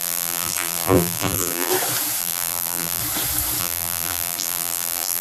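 Batter-coated raw plantain finger strips deep-frying in hot oil: a faint steady sizzle with scattered pops. A slotted spoon is worked through the pieces, with a few knocks and clicks, the loudest about one and a half seconds in.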